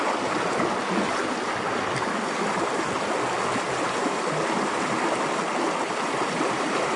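River water rushing steadily over a shallow riffle of white water.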